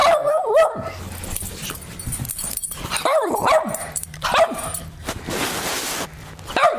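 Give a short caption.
Boston terrier barking up close in angry bursts, about eight barks in twos and threes.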